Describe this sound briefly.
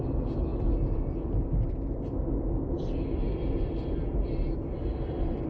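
Steady road noise inside a moving car: engine and tyre rumble, with a few faint ticks now and then.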